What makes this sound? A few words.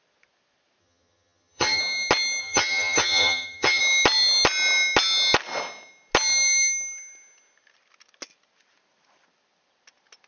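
pistol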